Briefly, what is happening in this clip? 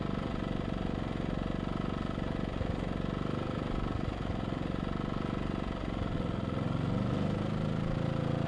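Erayak 4500P inverter generator's engine idling low in eco mode.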